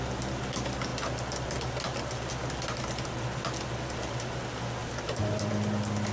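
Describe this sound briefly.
Fingers typing on an AlphaSmart portable word processor's keyboard: quick, irregular soft key clicks.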